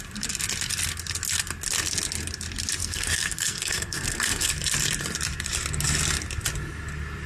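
Thin clear plastic packet crinkling and rustling as a sheet of dust-absorber stickers is handled and slid out of it. It comes as quick crackles, busiest through the middle, and it thins out near the end.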